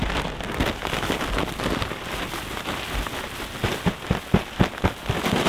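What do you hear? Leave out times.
Loose pine wood shavings pouring out of a large plastic bag in a dense, continuous rustling patter.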